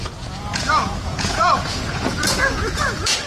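Airsoft guns firing single shots: about half a dozen sharp cracks at irregular intervals across the field.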